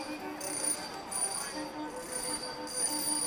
COUCOU LES NAUFRAGES ! La vielle roue et le marteaux - La vielle roue et le marteaux
…Vagabondage.. errance... quelques fois blackboulés..souvent marginaux... sois disant dingues ! Human Alarm... "chevaux de génies" et autres Chevaliers à la joyeuse figure…
observed with : ++>